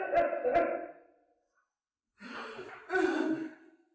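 A woman crying and wailing in distress, her sustained cry breaking into sharp sob catches during the first second. After a short pause, another wailing cry comes near the end.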